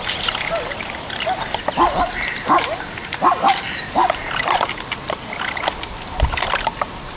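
A string of short, bark-like animal calls, about two a second through the middle, with scattered sharp clicks and a low thump near the end.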